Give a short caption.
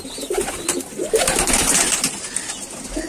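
A flock of domestic pigeons cooing together, many low warbling coos overlapping without a break, with a few sharp knocks or clatters now and then.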